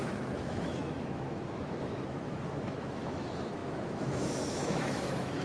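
Sea waves washing against a rocky shore, with wind on the microphone; the wash swells twice, near the start and about four seconds in.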